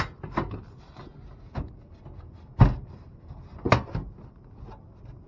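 Thin aluminum vented soffit panel being pushed and worked into its J-channel by hand. The sheet metal gives several sharp knocks and clunks at uneven intervals, the loudest about two and a half seconds in, with some rubbing between.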